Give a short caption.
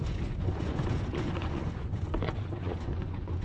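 Snow plow work with a 16 ft Sno-Power plow.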